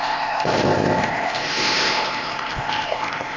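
Fireworks exploding: a bang right at the start, then a rapid run of cracks about half a second in, followed by a crackling hiss that fades away.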